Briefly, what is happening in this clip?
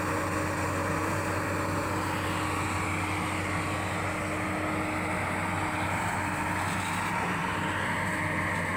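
JCB crawler excavator's diesel engine running steadily under digging load.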